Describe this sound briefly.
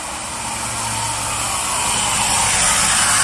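Road traffic on a steep hill climb.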